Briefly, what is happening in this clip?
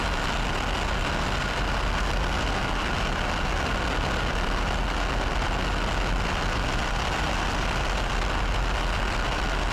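Helicopter turbines idling on a helideck with the rotor turning: a steady, loud running noise with a constant high whine over a deep rumble.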